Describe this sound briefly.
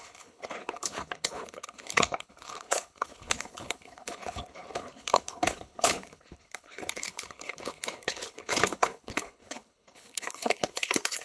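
Clear plastic blister packaging crinkling and crackling as it is handled and opened, with many irregular clicks and taps.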